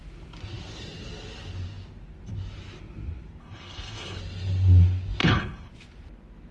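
Wooden slatted cabinet door being opened and closed by hand: two stretches of wood rubbing and dull knocks, then a sharp knock about five seconds in as the door shuts.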